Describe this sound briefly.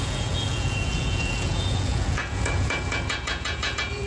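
Steel utensils working a dosa topping on a flat iron griddle over a steady low street rumble.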